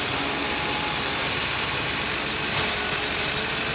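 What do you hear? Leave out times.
Diesel engine of a HAMM padfoot (sheepsfoot) soil compactor running steadily while it works over loose embankment fill.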